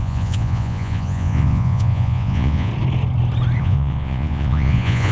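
2WD Traxxas Slash VXL radio-controlled trucks running on a dirt track: short electric motor whines that rise and fall with the throttle, a few sharp clicks, over a steady low rumble.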